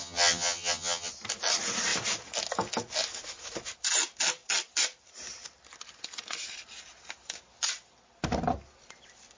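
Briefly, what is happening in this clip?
Hands rubbing and handling a foam model airplane on a wooden table.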